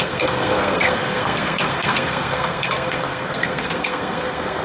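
About ten irregular sharp clinks and taps of utensils against cups and glassware while an iced drink is made up, the loudest a little under two seconds in, over a steady background hum.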